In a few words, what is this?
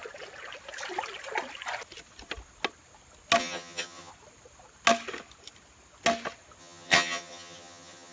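chopping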